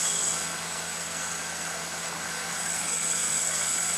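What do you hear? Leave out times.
Steady machine-like background noise with a low hum.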